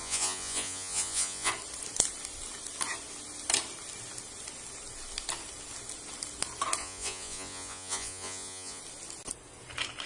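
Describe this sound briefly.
Food pieces sizzling in hot oil in a steel kadai, stirred with a metal spoon that clicks and scrapes against the pan.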